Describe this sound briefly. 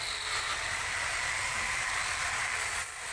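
Electric angle grinder running steadily with a high whine, its disc grinding and shaping a wooden saw handle. The sound flickers as the disc bites the wood.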